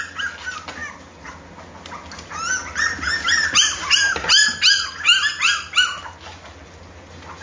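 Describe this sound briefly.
A litter of four-week-old Aussiedoodle puppies whining and yelping in bouts of short, high-pitched cries, hungry as the mash bowl is set down.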